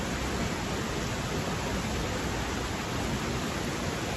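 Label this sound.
stream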